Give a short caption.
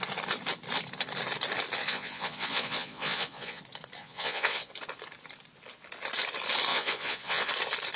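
Rummaging through makeup: plastic crinkling and rustling with many small clicks and knocks of cases and containers being moved about.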